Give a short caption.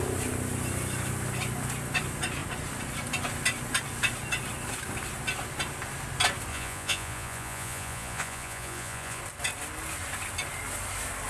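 Knife chopping and tapping on a cutting board: sharp clicks at irregular intervals over a steady hiss.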